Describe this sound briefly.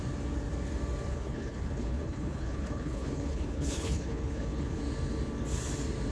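Two coupled TEP70 diesel passenger locomotives running as a double-header.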